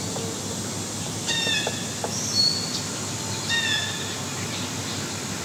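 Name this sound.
birds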